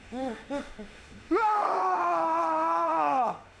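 A man's voice: two short vocal sounds, then a loud, long yell held at a steady pitch for about two seconds. It is an outburst of emotion and exertion right after a heavy bench-press set.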